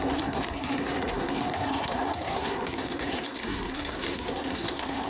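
Outdoor shower running: a steady rush of water splattering down, with many small drop ticks in it.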